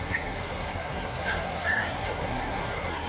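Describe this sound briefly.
European bee-eaters giving short, scattered calls, over a steady low rumble.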